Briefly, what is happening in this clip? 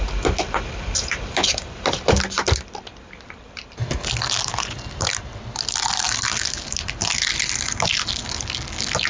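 A car tyre rolling slowly over small objects one after another, crushing them close to a ground-level microphone: foil-wrapped items crackling, raw eggs cracking and squashing, and rubbery toys being flattened. The sound is a string of sharp cracks and crunches with short pauses between them.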